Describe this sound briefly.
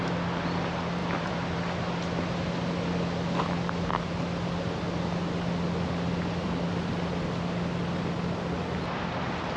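Shallow river water flowing steadily over a rocky bed, a constant rushing.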